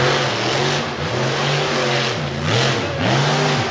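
1,500-horsepower Intruder 2.0 mega truck engine revving hard under full throttle, its pitch dipping and climbing back up about four times as the throttle is worked through the course, over a dense hiss.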